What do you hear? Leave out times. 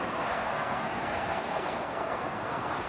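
Motorway traffic passing below: articulated lorries and cars, a continuous steady noise of tyres and engines.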